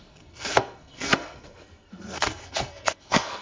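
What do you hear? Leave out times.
A knife chopping vegetables on a wooden cutting board: about a dozen sharp, irregularly spaced strikes of the blade against the board.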